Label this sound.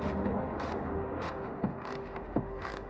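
ratchet wrench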